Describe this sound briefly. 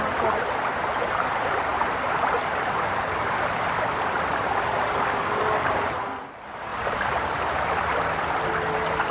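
Steady rushing of flowing water, like a stream.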